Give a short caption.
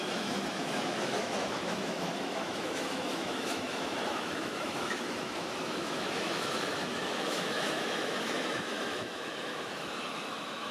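Intermodal freight train of pocket wagons loaded with semi-trailers rolling past close by.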